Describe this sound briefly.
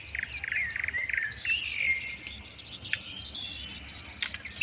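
Many forest birds calling at once: short chirps, whistles and fast trills, over a steady high insect drone.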